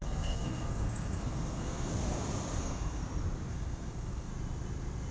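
Wind rushing over a phone's microphone: a steady even noise with no clear event in it, swelling slightly near the end.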